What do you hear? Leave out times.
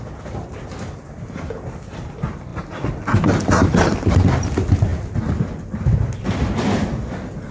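Hoofbeats of a ridden horse on an indoor arena's dirt footing, growing louder in passes as the horse goes by.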